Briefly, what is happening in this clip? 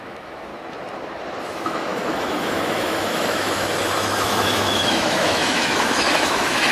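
A train running through a station, growing louder as it comes in, with high-pitched wheel squeal and a rhythmic clatter of wheels over the rail joints.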